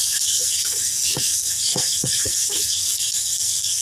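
Several short sucking smacks and clicks as stir-fried river snails are sucked from their shells, over a steady high hiss.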